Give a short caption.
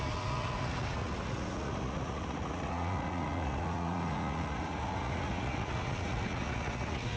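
Racing kart engine heard onboard at race pace, its pitch climbing and dropping again and again as the kart accelerates out of corners and lifts for the next one.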